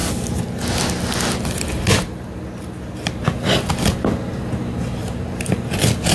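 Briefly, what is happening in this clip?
Packing tape on a cardboard box being slit and torn, with scattered scraping and rustling of the cardboard.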